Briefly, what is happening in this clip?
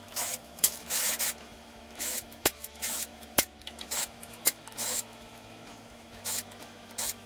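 Cordless power driver whirring in many short, irregular trigger bursts as it runs bolts out of a Ford C4 automatic transmission's valve body.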